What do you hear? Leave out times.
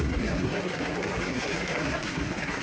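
Surly Wednesday fat bike's wide tyres rolling on wet pavement, a steady hum that rises and falls in pitch with speed, over wind rumble on the microphone.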